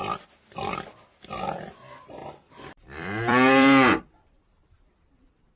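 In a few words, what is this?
cow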